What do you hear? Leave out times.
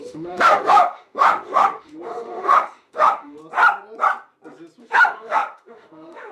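Small dog begging for food, barking sharply in bursts between whining, howl-like calls that bend up and down in pitch.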